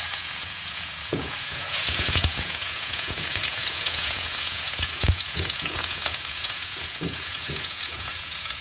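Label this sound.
frying food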